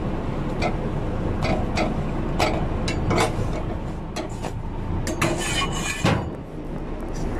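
Scattered light clicks and clinks of a steel spatula against a gas stove's burner grate as a roti is pressed and puffed over the flame, with a short rustling clatter about five and a half seconds in.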